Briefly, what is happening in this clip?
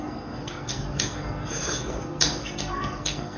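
Eating sounds: a cooked prawn bitten and its shell peeled by hand, heard as a scatter of short clicks and crackles.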